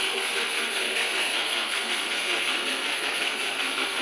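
Constant hammering from two looped video recordings, one hammer striking wood and the other metal, blurring into a steady, dense clatter.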